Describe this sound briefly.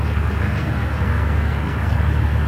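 Steady, low, distant motor rumble over an even outdoor background hiss, with faint short high chirps scattered through it.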